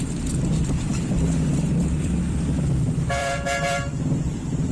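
Street traffic: a vehicle engine running with a steady low rumble, and a vehicle horn sounding once, for under a second, a little over three seconds in.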